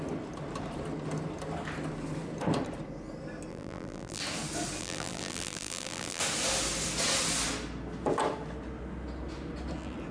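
Heavy-duty cylinder-arm leather sewing machine, its speed set by a hand controller, runs and stitches fast for about three and a half seconds near the middle. A steady low motor hum lies underneath. A sharp click comes before the stitching and a few clicks follow it.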